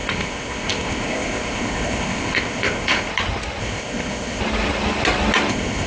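Steel awl picking and prying at a rusted-through water-jacket plug in a Graham engine block, working it out bit by bit: sharp metal-on-metal clicks, once about half a second in, a quick run of four about two and a half seconds in and two or three more near the end.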